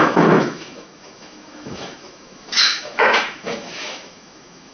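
Knocks and clunks of air rifles and fill gear being handled on a wooden table: two thumps near the start, a sharper click and two more knocks around three seconds in, and another knock at the end.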